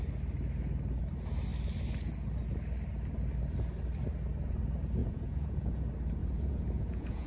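Wind buffeting the microphone and water rushing along the hull of a sailing yacht under way, with a brief louder hiss about one and a half seconds in.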